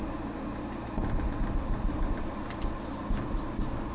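A few short dabs and scratches of a marker on a whiteboard as a dotted line is drawn, over a steady low rumble of background noise.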